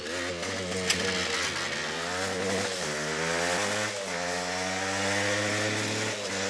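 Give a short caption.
Small trail motorcycle engine accelerating through the gears, its pitch climbing and dropping back at each of several shifts.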